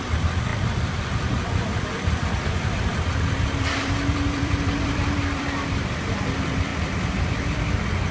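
Parked van-type ambulance's engine idling: a steady low rumble, joined about three seconds in by a low steady hum that comes and goes. A brief hiss comes about four seconds in.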